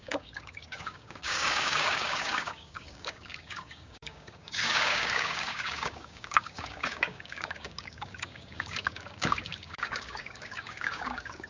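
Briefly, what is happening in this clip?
Salted fish being washed by hand in a stainless steel bowl.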